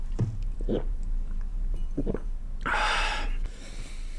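A man gulping from a glass a couple of times, then one loud breathy exhale.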